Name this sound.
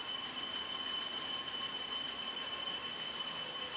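altar bell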